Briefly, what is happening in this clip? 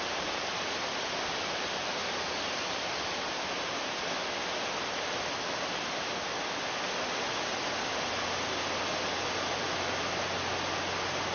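Steady, even outdoor hiss with no distinct events.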